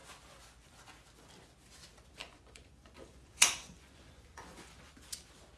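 A plastic side-release buckle on a pack's shoulder strap clicking shut once with a sharp snap a little past halfway, with light handling of webbing and a smaller tick near the end.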